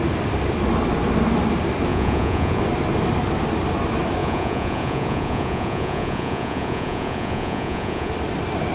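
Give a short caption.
Interior of a 2012 NABI 40-SFW transit bus under way, heard from the rear seats: the rear-mounted Cummins ISL9 diesel runs steadily under road noise.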